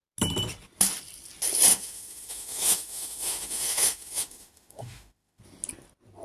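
Clear plastic bag crinkling and rustling as it is squeezed and twisted in the hands around a lemon, for about three and a half seconds, then a few faint handling sounds.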